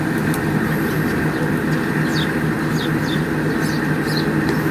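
Several short, high, downward-sliding bird chirps, most of them between about two and three and a half seconds in, over a steady low hum and outdoor background noise.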